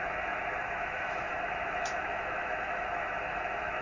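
Steady hiss from an amateur radio receiver listening on a satellite downlink, with no station heard through it; one faint click about two seconds in.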